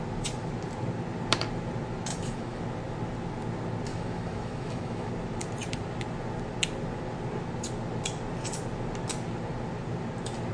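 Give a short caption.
Snow crab leg shells cracking and snapping between the fingers: scattered sharp clicks over a steady background hum.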